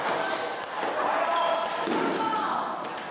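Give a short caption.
Badminton play in a large echoing hall.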